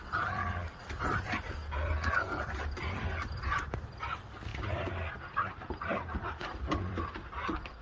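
Siberian huskies vocalising as they play-fight: a string of short, wavering whines, yips and growls, one after another.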